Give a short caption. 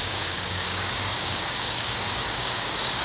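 Tamiya aerosol spray-paint can being shaken.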